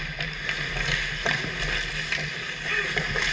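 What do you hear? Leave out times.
Ice hockey play close to the goal: skate blades scraping and carving on the ice, with sharp clacks of sticks and puck scattered throughout as players crowd the net, over a steady low hum.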